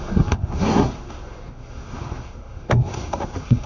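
Plastic dashboard speaker grille being handled and pressed back into place, with two sharp clicks about two and a half seconds apart and soft rustling between them.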